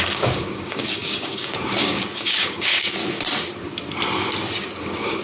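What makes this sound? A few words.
plastic wrapper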